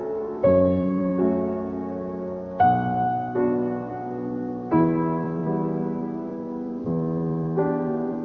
Montreal: Saint-Louis-de-Gonzague Church - Saint-Louis-de-Gonzague Church
equipment used: digital recorder, two dynamic microphones and stands
This is a recording of my wife playing the piano for our baby daughter in the church (Reverberant space with arch ceiling). I used ORTF stereo recording techniques with a distance of 140 cm from the sound source.